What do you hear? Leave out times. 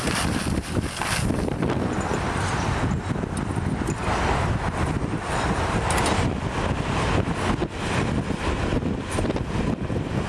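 Wind buffeting the camera's microphone: a loud, gusting rumble with no steady tone.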